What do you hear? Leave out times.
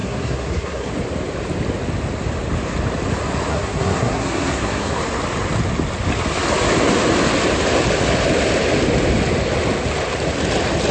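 Ocean surf breaking and washing in, with wind on the microphone.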